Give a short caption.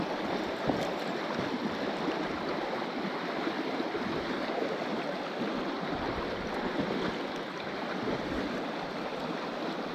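Steady rushing of a river rapid's whitewater, with a few soft low thumps underneath.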